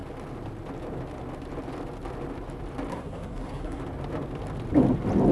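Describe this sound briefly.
Steady rain on the car's windshield and roof with the wash of floodwater around the car as it drives through water about a foot deep, heard from inside the car.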